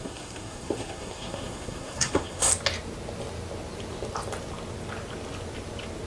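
A person chewing a mouthful of soft macaroni and cheese, with quiet wet mouth sounds and a few louder clicks about two and a half seconds in.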